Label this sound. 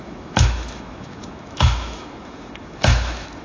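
axe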